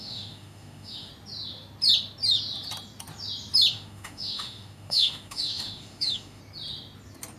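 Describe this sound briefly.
Pleci Lombok (kecial kuning) white-eye calling vigorously.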